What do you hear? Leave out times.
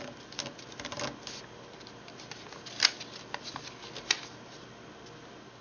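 Origami paper being handled, folded and creased by hand: scattered soft rustles and crisp crackles.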